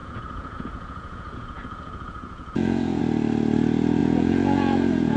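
Motorcycle engines on a muddy trail: a quieter rumble of a bike being ridden at first, then, about two and a half seconds in, the much louder single-cylinder engine of a Bajaj Pulsar 220 running close by as it works through the mud, its pitch dipping and rising with the throttle.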